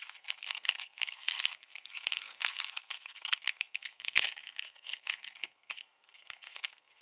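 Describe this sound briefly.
Foil wrapper of a Pokémon trading card booster pack crinkling and tearing as it is pulled open by hand: a dense run of crackles with short pauses.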